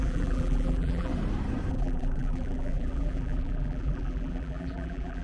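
Motor vehicle engine running at low speed: a steady low rumble, with a faint tone that rises slowly in pitch over the second half.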